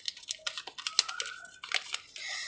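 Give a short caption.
Origami paper being creased by hand: a run of faint, irregular crackles and ticks as the edges of a paper pyramid are pinched into mountain folds.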